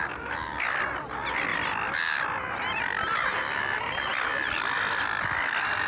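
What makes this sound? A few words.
gull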